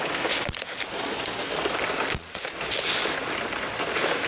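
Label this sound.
rain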